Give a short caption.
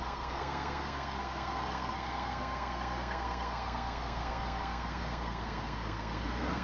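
Range Rover L405's engine running at low revs as the SUV crawls up a steep sandy slope, a steady low hum.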